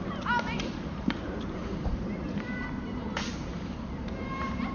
koeln, field-hockey
recorded june 20th, 2008.
project: "hasenbrot - a private sound diary"
Cologne, Germany